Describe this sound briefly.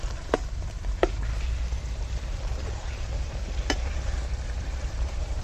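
Chicken pieces frying in masala gravy in a clay pot: a steady sizzle, with a few sharp clicks of a metal ladle against the pot.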